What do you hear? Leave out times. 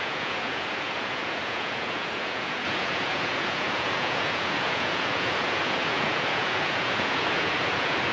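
Steady rushing hiss of a waterfall's falling water.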